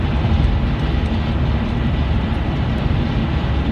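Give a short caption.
Steady road noise inside a moving car's cabin at highway speed, a constant low rumble of tyres and engine that does not change.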